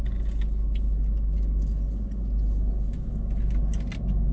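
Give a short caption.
Steady low rumble inside a car cabin.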